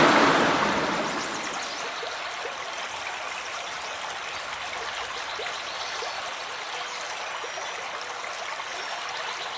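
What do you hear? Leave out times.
A shallow river rushing over rocks and riffles: a steady, even rush of water.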